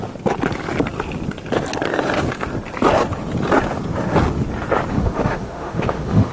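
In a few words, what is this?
footsteps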